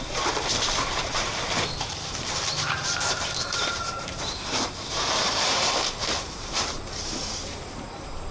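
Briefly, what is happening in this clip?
Irregular rustling of a woven plastic sack being carried and handled, with scattered footsteps, coming in uneven bursts.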